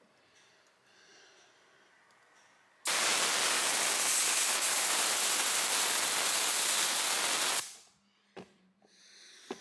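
Pressurised refrigerant and nitrogen hissing out of the brass fill valve on a Secop BD35F refrigerator compressor as the valve is pressed open. The hiss starts suddenly a little over two and a half seconds in, holds steady for about five seconds and stops when the valve is released. This is the 'bleeding' that empties the cooling system of its refrigerant.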